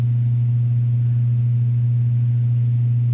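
Steady low electrical hum at a single unchanging pitch, with a fainter tone an octave above it.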